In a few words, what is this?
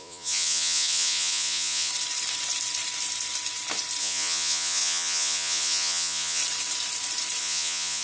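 frying food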